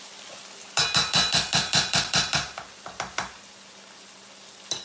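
A wooden spatula rapped on the rim of a cast iron skillet: about ten quick knocks with a slight ring, then a few slower, softer ones. A single short click comes near the end.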